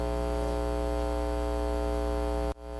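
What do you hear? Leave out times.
Steady electrical mains hum with a buzz of many overtones in the recording's audio feed.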